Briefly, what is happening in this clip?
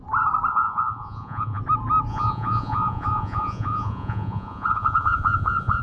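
Female zebra dove (perkutut) calling.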